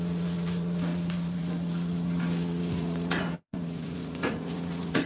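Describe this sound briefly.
Eggs and rice sizzling on a steel flat-top griddle. A metal spatula taps and scrapes on the griddle as it chops and turns the rice.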